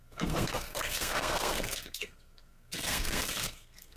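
Packaging crinkling as it is handled and drawn out of a cardboard box, in two stretches: a longer one of about a second and a half, then a shorter one about three seconds in.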